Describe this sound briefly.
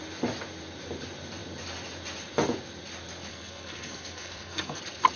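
Scattered clicks and knocks of hard plastic and metal parts being handled and set down while a Stanley circular saw's motor is taken apart.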